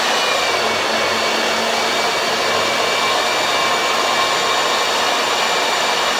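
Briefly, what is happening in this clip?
Magnetic drill press motor starting suddenly and running steadily with a high whine while drilling a steel beam.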